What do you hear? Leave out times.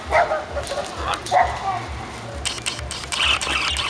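Parrots in an aviary calling: short, harsh calls in clusters of two to four in quick succession, with pauses between the clusters.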